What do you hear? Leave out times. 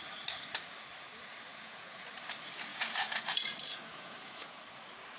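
Hard plastic clicks and clatter as a toy RC car and its remote control are handled and set down on a tiled floor.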